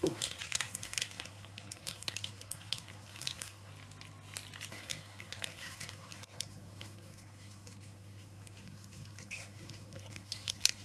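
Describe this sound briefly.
Cats licking and lapping from bowls on the floor.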